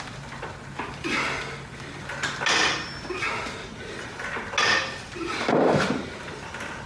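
Belt squat machine knocking and clanking under load during continuous squat reps: three sharp knocks, the last the loudest.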